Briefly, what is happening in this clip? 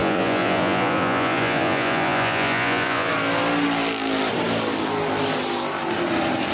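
A field of eight-cylinder stock-class race cars running hard around a dirt oval, their engines blending into a steady loud drone. The engine pitch rises and falls as cars pass, most plainly past the two-thirds mark.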